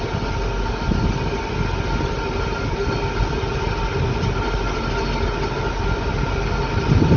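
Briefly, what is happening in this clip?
Lookout Mountain Incline Railway car running on its track: a steady rumble with a mechanical hum.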